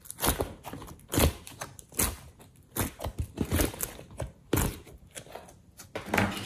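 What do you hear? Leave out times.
Hands squishing, pressing and stretching soft slime, giving an irregular run of short sticky clicks and crackles.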